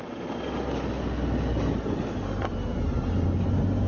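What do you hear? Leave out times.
Kawasaki Mule utility vehicle driving over rough grassy ground: a low engine hum under the noisy rattle and jolting of the vehicle.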